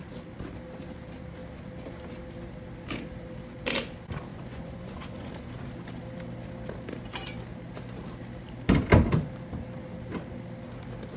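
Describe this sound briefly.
MIG welder tacking a steel patch panel into a rusted truck wheel arch.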